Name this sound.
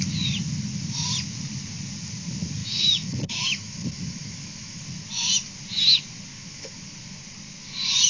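owl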